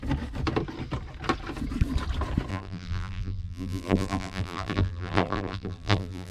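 Knocks, clicks and scraping of hands and gear on a wooden fishing boat's deck, over a steady low rumble.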